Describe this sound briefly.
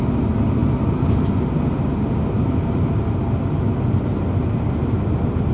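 Inside a 2010 NABI 40-SFW transit bus, its Cummins ISL9 diesel engine and drivetrain running with a steady low rumble.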